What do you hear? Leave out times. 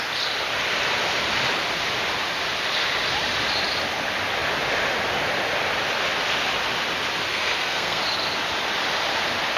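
Small waves breaking and washing up a sandy beach.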